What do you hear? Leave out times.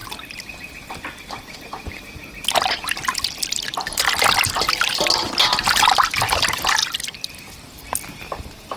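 Water splashing and sloshing in a stainless steel bowl as hands rub and wash small octopuses.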